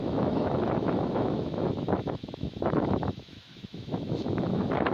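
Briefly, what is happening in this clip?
Wind buffeting the microphone.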